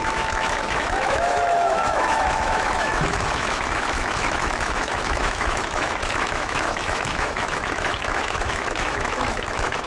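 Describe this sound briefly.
Theatre audience applauding steadily.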